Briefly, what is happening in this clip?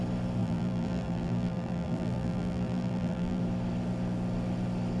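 Aoyue hot air rework station blowing: a steady fan hum under a hiss of hot air as the nozzle reflows solder on an SMD MOSFET's legs.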